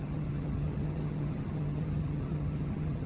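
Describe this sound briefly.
Steady low drone of a large car ferry's engines while underway, a constant hum over an even rushing noise.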